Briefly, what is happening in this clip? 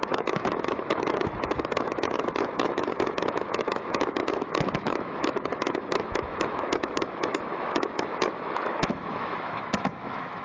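Aerial fireworks display.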